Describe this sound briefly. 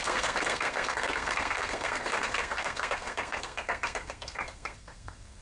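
Audience applauding.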